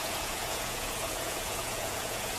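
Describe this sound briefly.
Water falling down a steep rock face in many thin streams, splashing in a steady, even rush.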